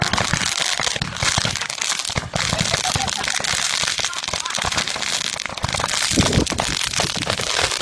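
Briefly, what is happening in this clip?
Handheld fireworks going off.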